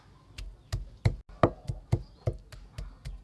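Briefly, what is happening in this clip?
Kitchen knife rapidly mincing soft flesh on a thick round wooden chopping block.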